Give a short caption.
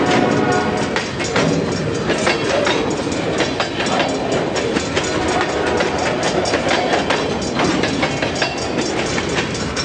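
Freight train rolling through a grade crossing.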